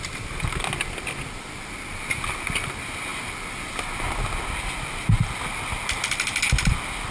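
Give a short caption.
Paintball markers firing.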